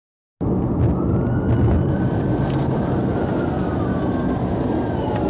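Patrol car road and engine noise heard from inside the cabin at highway speed, a steady low rumble that cuts in abruptly about half a second in. A police siren wails faintly over it from about one and a half seconds in, its pitch sliding slowly up and down.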